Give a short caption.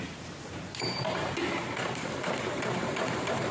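Electric domestic sewing machine stitching a seam.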